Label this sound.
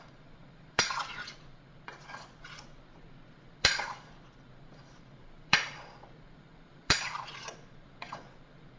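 mixing bowl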